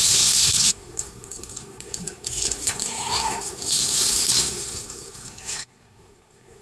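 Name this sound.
frying dosa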